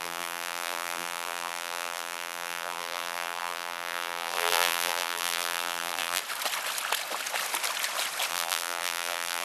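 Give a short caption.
Splashing and sloshing of shallow water as a husky puppy swims and wades along the shoreline, with many small splashes.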